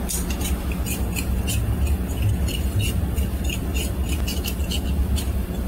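Kitchen knife blade scraping the bumps off a cucumber's skin: a quick run of faint, short, scratchy strokes, several a second.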